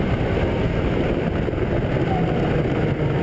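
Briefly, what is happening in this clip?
1997 Arctic Cat ZR 440 snowmobile's two-stroke twin engine running under way as it is ridden. The engine note climbs.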